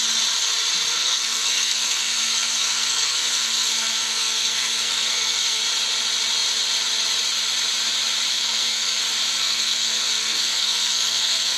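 Electric mixer grinder (mixie) running at full speed, blending chopped chikoo (sapota) with chilled milk and brown sugar into a milkshake. A steady whir with a faint low hum underneath, starting right at the beginning.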